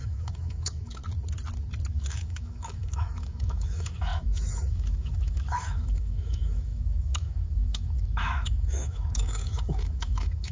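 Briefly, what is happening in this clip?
Scattered small cracks and clicks of cooked crab shells being picked apart and chewed.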